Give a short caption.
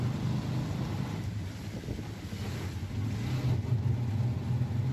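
Auto-rickshaw engine running with a steady low, throbbing drone, heard from inside the open cab while riding on a rain-soaked road, with a hiss of wind and road noise over it.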